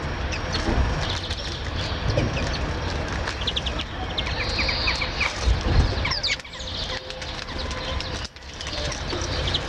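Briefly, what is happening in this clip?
Small songbirds chirping and twittering at a seed feeder, many short calls overlapping, with wing flutters as birds come and go. A steady low rumble of town traffic runs underneath.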